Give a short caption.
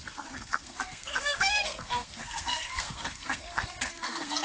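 Wintering swans and ducks calling together at close range: many short honks and calls overlapping, some higher and some lower, with no pause.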